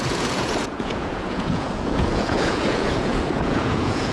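Sea surf washing steadily, with a couple of faint clicks.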